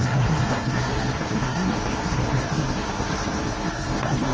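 Bayliner motorboat's engine idling in neutral: a steady low running hum.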